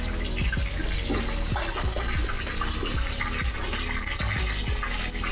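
Pieces of pork entrecôte deep-frying in sunflower oil in a kazan: a steady sizzle with scattered small pops as the oil spits, growing brighter about two seconds in.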